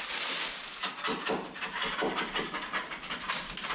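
Wet plastering brush swishing in quick, uneven strokes along the angle between a freshly skimmed wall and the ceiling, cleaning the plaster off the ceiling line.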